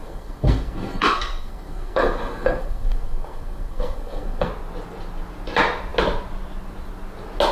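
A screwdriver prodding and scraping inside the plastic sump housing at the base of a condenser tumble dryer, which is clogged with jelly-like lint. It makes irregular clicks and knocks with short scrapes.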